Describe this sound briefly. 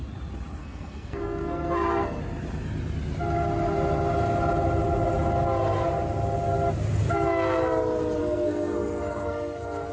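Diesel freight locomotive air horns blowing for grade crossings, several long blasts in a string of edited clips, over the low rumble of the passing train.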